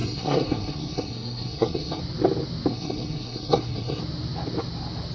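Allen key turning a large Allen screw inside a Union padlock's steel body, giving scattered light metallic clicks and scrapes about every half second, as the screw that holds the bottom plate on is backed out. A steady low hum runs underneath.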